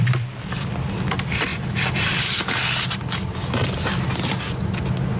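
Hands handling album packaging and paper inserts: irregular rubbing, sliding and light knocks of cardboard and paper.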